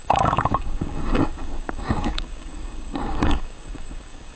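Water gurgling and knocking around a submerged camera, heard through its waterproof housing. Irregular small clicks run throughout, with a louder splash-like burst about a third of a second in and a sharp knock about three and a half seconds in.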